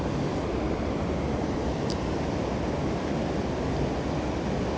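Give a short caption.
Steady rush of a fast river running over rocks and riffles, with a few faint ticks.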